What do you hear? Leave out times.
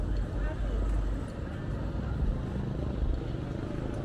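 Roadside traffic ambience.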